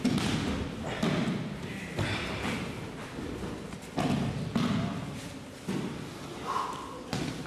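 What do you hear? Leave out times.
Aikido practitioners' bodies and bare feet landing on tatami mats during throws and breakfalls.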